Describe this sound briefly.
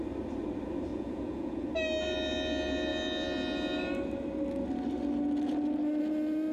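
LGB garden-scale model of a Rhaetian Railway Ge 4/4 electric locomotive departing with its train.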